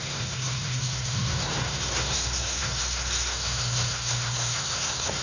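Sharpening stone rubbed back and forth on 240-grit wet-and-dry abrasive paper over glass, a steady scraping that flattens the stone's face and grinds out its fine scratches.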